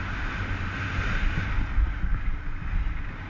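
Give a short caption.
Wind buffeting a helmet-mounted camera's microphone at speed, over the rolling rumble of a downhill mountain bike's tyres on a dry, rocky dirt track.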